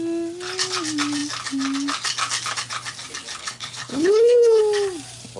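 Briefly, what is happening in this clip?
Fish sizzling and crackling on an electric grill pan as steel tongs lift and turn one. Over it a drawn-out voice holds notes.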